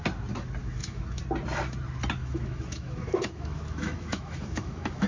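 A knife chopping spiny lobster on a wooden block: irregular sharp knocks and shell cracks, about two or three a second.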